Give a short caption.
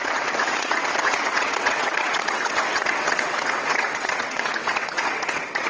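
A large crowd applauding, starting suddenly and holding steady.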